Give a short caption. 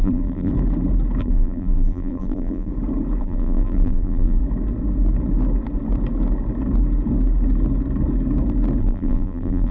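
Fat bike rolling over a packed snow trail: a steady, loud low rumble of tyres and frame vibration on the ride camera.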